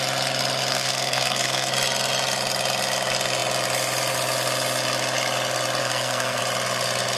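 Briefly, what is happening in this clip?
Engine of an International Farmall tractor pulling a weight-transfer sled, running steadily under load at an even pitch. It grows gradually louder as the tractor comes down the track.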